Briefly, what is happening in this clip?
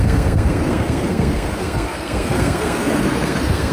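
Sea waves washing over shoreline rocks, with wind buffeting the microphone.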